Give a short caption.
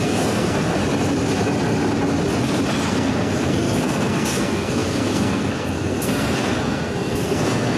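Double-stack intermodal freight train passing over a grade crossing.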